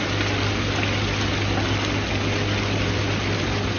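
Mutton pieces frying in a steel pot with freshly added green chilli, garlic and ginger paste: a steady, even sizzle over a low steady hum.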